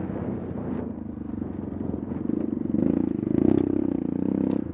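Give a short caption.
GIO X35s dirt bike engine running while riding single track, its pitch rising and falling with the throttle. Sharp clicks and knocks sound now and then over it.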